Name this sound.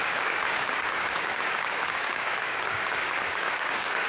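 applause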